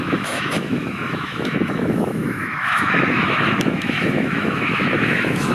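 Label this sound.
propeller plane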